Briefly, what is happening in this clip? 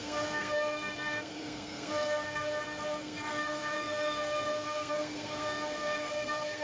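CNC router spindle running with a steady whine as its bit carves a wooden panel.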